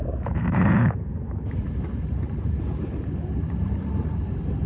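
An engine running steadily at idle with a low rumble, wind buffeting the microphone, and a brief louder rush about half a second in.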